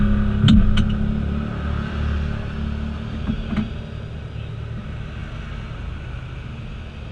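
ATV engine running and fading steadily as it moves off, with two sharp knocks about half a second in and a couple of fainter ones a few seconds later.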